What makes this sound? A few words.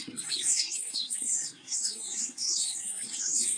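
songbird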